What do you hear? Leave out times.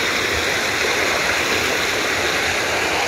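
Steady rush of running stream water, its hiss slowly shifting in tone.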